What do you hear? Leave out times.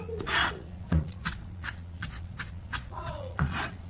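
Kitchen knife mincing shallots and garlic on a plastic cutting board: irregular sharp chopping strikes.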